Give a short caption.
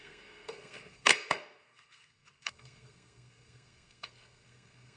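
A ceramic bowl set down on a table with a few sharp clacks.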